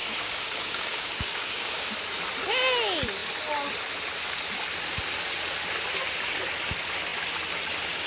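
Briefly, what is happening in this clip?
Small rock waterfall splashing steadily into a garden koi pond.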